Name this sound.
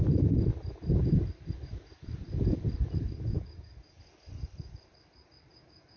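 cricket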